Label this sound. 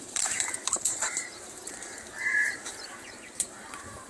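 crow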